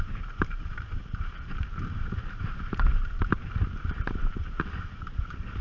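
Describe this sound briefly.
Mountain bike riding down rocky dirt singletrack: a constant rumble of tyres and wind on the microphone, with frequent sharp rattles and knocks as the bike jolts over rocks, and a steady high buzz running underneath.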